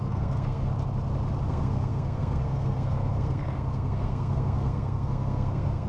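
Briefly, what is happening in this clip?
Steady drone of a truck's diesel engine and road noise, heard from inside the cab at highway speed, with a few faint ticks.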